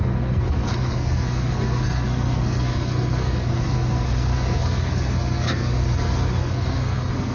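Food sizzling in a cast iron skillet on a camp stove, over a steady low hum, while a fork turns it; a light click about five and a half seconds in.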